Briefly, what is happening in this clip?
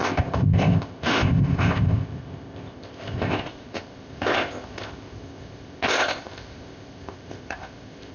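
Hand tools clinking and clattering as they are put away in a plastic toolbox: a scattered series of sharp metallic clicks and knocks.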